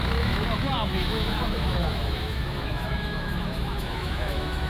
Aiwu Rd., Hemei Township - Walking through the traditional market
Walking through the traditional market, Traffic sound, Vendors